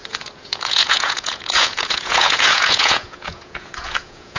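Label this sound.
card pack wrapper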